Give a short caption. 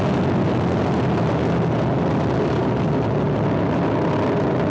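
Ariane 5 at liftoff: its two solid rocket boosters and Vulcain main engine make a deep rumbling noise.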